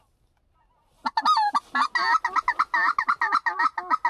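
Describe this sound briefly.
A goose call blown by a hunter, close by.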